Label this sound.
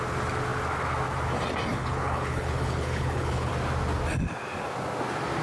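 machine hum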